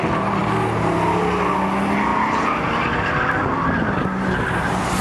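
Several sports cars lapping a racetrack together: their engine notes overlap and slide slowly up and down in pitch, with tyres squealing through the corner.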